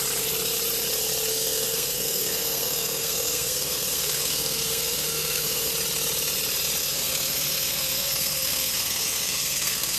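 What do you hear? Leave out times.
Pressure washer engine running steadily while a rotary surface cleaner spins over concrete, its water jets making a constant hiss.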